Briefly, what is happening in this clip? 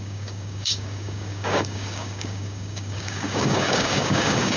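Hard plastic backpack buckles and nylon webbing being handled.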